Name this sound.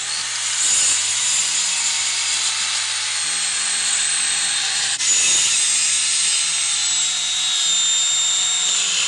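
circular saw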